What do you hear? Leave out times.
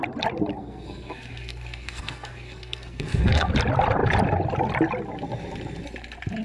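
A diver's underwater breathing.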